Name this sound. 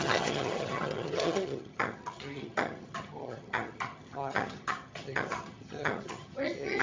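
voices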